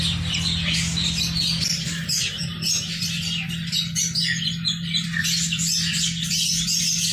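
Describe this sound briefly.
Ducklings and young chicks peeping and cheeping without pause, many short, high calls overlapping, over a steady low hum.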